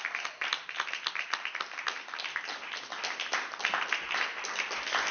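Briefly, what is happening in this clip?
Audience applauding.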